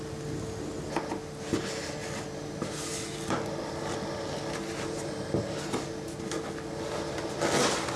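Silicone spatula scraping thick cake batter out of a plastic mixing bowl into a baking tin: faint, with a few soft taps and a brief louder scrape about seven and a half seconds in, over a steady faint hum.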